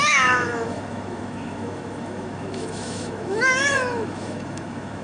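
Domestic cat meowing twice, about three seconds apart: the first call falls in pitch, the second rises and then falls.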